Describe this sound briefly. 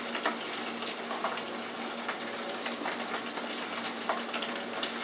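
Hot oil in an electric deep fryer sizzling steadily around tempura-battered shrimp.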